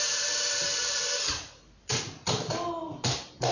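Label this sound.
toy drone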